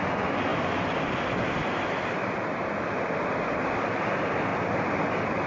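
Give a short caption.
Sea waves breaking and washing over the rocks below, a steady rushing, with light wind on the microphone.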